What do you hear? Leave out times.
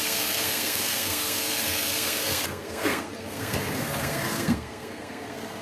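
CNC lathe turning a steel shaft under flood coolant: a steady spraying hiss of coolant over the running machine.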